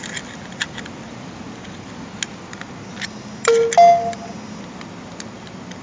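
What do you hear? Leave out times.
Flat steel spanner clicking and scraping against the hex oil filler plug of a Ryu RDH 50 jackhammer as the plug is loosened to fill the empty gearbox with oil.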